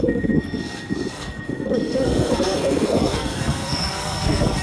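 DJI Phantom 4 quadcopter's motors and propellers spinning up, the whir rising in pitch around two seconds in and then holding a steady whine as the drone readies to lift off. Wind buffets the microphone with low gusts.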